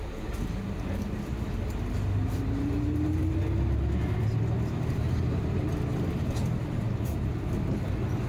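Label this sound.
bus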